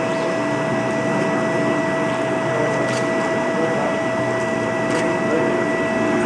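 Steady machine hum with a constant whine in it, and two faint ticks about two and a half and four and a half seconds in.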